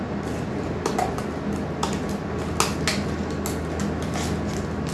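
Irregular crisp crackles and clicks of an instant noodle cup's paper lid and plastic packaging being handled and peeled open, over a steady low hum.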